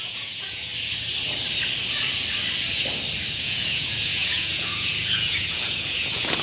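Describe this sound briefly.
A brood of many baby chicks peeping together, a steady dense high-pitched chirping chorus with no pauses.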